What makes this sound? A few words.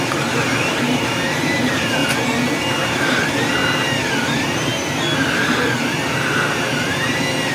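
3D printer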